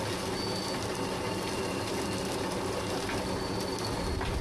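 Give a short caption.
Lesu PC360 1/14-scale RC hydraulic excavator running: its hydraulic pump and motors give a steady hum while a thin high whine cuts in and out as it slews and works the arm.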